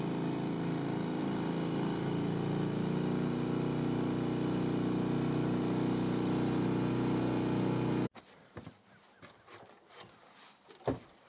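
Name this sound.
outboard motor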